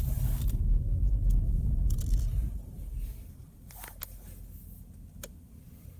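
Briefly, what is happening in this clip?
A car accelerating hard through deep snow on studded winter tyres (Kumho WinterCraft SUV Ice WS31), engine and tyres loud under load, with sharp scrapes and knocks of snow against the car.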